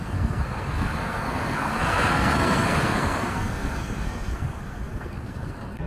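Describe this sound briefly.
Sea surf breaking on a sandy beach.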